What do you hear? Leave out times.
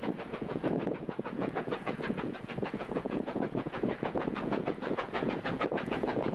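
Steam train running: a steam locomotive hauling a rake of coaches, with a rapid, even beat.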